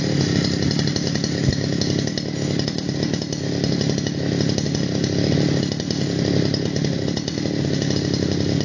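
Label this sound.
brush cutter engine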